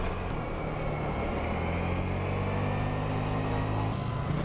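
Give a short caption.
Vespa LX 125 ie scooter's single-cylinder four-stroke engine running under way, its pitch rising and falling with the throttle, under constant wind and road noise.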